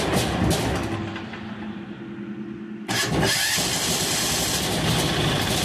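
186FA single-cylinder diesel engine, fuelled with 10W-30 motor oil, restarting: it fires and runs unevenly and quieter for a moment, then jumps abruptly to a loud, steady run about three seconds in.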